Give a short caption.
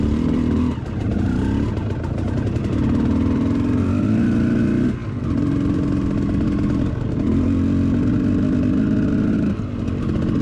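Enduro motorcycle engine under way on a rough trail.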